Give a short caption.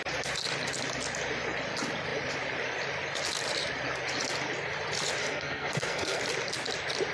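Steady rush of flowing stream water, with scattered sharp clicks and rustles as a woven bamboo fish trap is handled over dry leaves.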